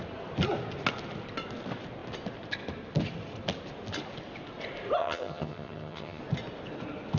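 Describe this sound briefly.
Badminton rally.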